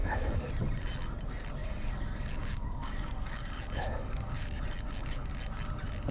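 Fishing reel clicking rapidly and unevenly as a fish hooked on the strike pulls against it.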